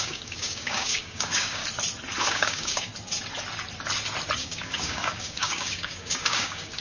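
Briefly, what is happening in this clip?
Wet squelching and squishing as a hand kneads raw chicken pieces through a thick curd-and-spice marinade, with irregular, soft squelches that come and go.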